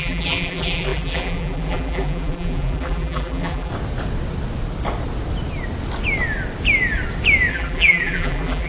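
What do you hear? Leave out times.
A songbird singing faintly.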